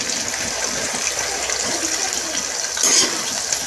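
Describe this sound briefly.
Sliced onions frying in hot oil in a steel kadhai, a steady faint sizzle.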